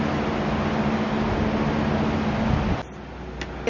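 Steady rush of moving air with a low hum from a shop fan blowing through the room, cutting off abruptly about three seconds in.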